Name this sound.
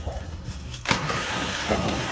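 dog splashing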